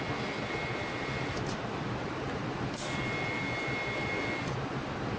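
Electric arc welding on the steel master cylinder mounting bracket: a steady, loud crackling sizzle of the arc, with a few sharp clicks and a thin high whine that comes and goes.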